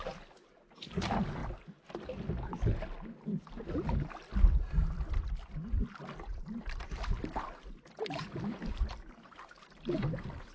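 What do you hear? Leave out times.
Canoe being paddled.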